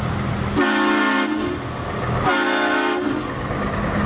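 A Scania cement mixer truck sounds its air horn twice, two blasts of a few notes at once, each under a second long, over its diesel engine running steadily as it drives past.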